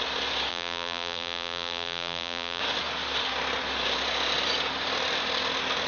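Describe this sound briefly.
1980 UAZ off-roader's four-cylinder petrol engine running steadily under load as it drives through snow on a forest track.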